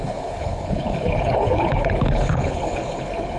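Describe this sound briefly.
Underwater sound through a camera housing: scuba divers' regulator bubbles gurgling over a low rumble.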